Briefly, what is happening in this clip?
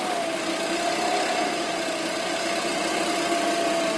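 Gas backpack leaf blower running and blasting air.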